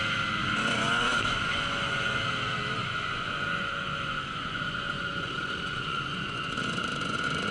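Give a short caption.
Motorcycle engines on a group ride, the ridden dirt bike's engine running steadily, with its revs repeatedly climbing and dropping as it accelerates and shifts.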